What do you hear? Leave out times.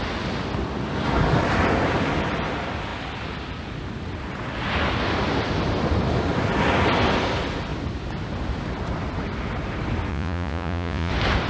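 Surf breaking on a sandy beach.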